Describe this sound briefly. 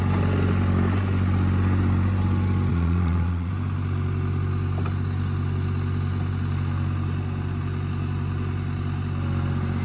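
Vermeer CTX100 tracked mini skid steer running as it drives over the dirt.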